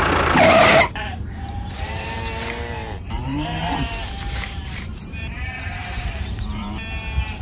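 Sheep bleating: several wavering calls in a row. Before them, a steady running noise ends with a short loud burst about half a second in.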